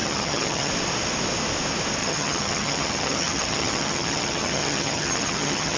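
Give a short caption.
Steady rush of water pouring down a dam spillway into the river, an even noise that does not let up.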